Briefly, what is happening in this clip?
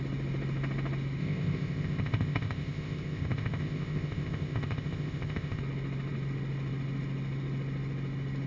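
Light helicopter's engine and rotor running steadily in flight, heard from inside the cabin as a loud, even drone with a strong low hum.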